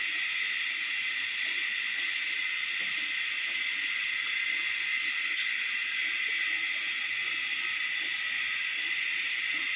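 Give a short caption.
A steady high hiss throughout.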